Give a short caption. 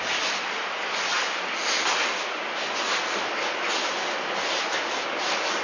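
A child knee-walking (shikko) across tatami mats: soft, irregular swishes and rustles of the cotton gi and knees sliding on the mats, over a steady hiss.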